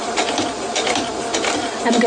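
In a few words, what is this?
sewing machine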